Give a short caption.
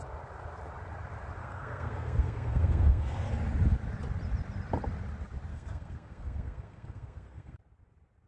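Electric log splitter: after a stretch of low rumble and knocks.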